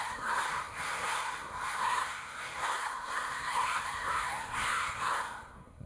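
A large crowd of schoolchildren shouting together, loud and sustained, in reply to the speaker's called-out salam greeting; the shout dies away just before the end.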